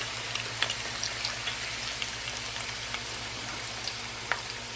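Egg rolls deep-frying in hot oil: a steady sizzle with many small scattered pops and crackles, over a low steady hum.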